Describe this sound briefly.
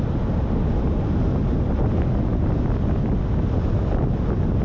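Steady wind and road noise from a car being driven, with wind rushing over the microphone as a constant low rumble.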